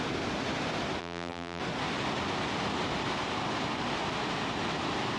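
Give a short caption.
Waterfall in full flood after a typhoon: a loud, steady rush and churn of falling water.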